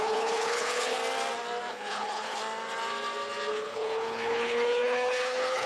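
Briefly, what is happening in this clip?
Several historic Formula One cars with Cosworth DFV V8 engines, passing one after another. Their engines rev up through the gears with overlapping, repeatedly rising notes as they accelerate out of the corner.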